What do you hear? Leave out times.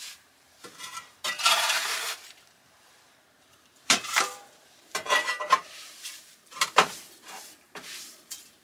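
Straw hand broom sweeping ash and debris out of a brick stove's oven.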